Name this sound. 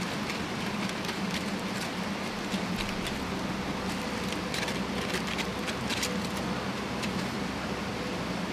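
rain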